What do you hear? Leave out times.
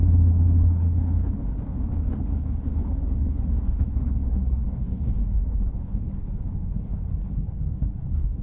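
Ford F-150 pickup's engine and exhaust drone heard from inside the cab while cruising, a steady low hum.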